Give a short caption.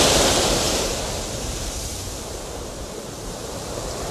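A flock of birds calling together in a busy, overlapping chatter of squawks, over surf and wind. The surf swells and fades in waves.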